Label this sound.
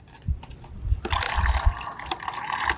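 water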